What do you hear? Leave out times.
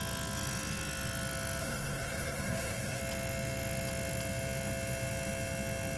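Small liquid-circulation pump running continuously, a steady motor hum made of several held tones over a hiss.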